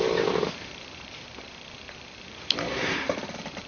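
Cardboard laserdisc jackets being handled: a short rough scrape as one jacket slides over the stack, then a sharp click a little before the end followed by faint rustling.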